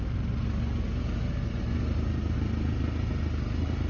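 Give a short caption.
ATV engine running at low, steady trail speed, its pitch rising and falling slightly with the throttle.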